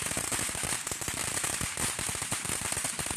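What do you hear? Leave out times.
Ground fountain firework spraying sparks: a steady high hiss under dense, rapid crackling pops from the sparks.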